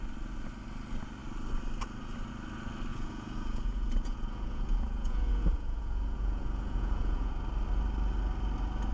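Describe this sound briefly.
Small gasoline engine of a Graco airless line striper running steadily.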